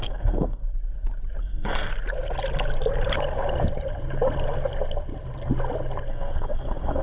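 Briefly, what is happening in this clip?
Water gurgling and rushing around a camera held underwater beneath a moving kayak's hull, heard through the camera housing as a steady low rumble with frequent short knocks and splashes.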